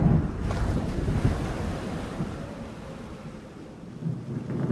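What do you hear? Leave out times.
Thunder rolling over steady rain, with long low rumbles that swell and fade.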